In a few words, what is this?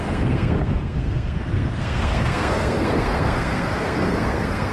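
river rapids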